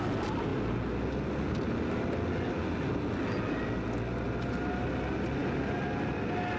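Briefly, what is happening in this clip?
Car interior noise while driving on an expressway: a steady mix of engine, tyre and wind noise.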